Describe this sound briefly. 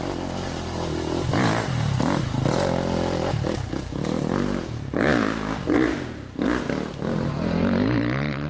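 Off-road dirt-bike engines revving hard as riders pass one after another on a dirt course. The pitch climbs and falls again and again as the throttle opens and closes.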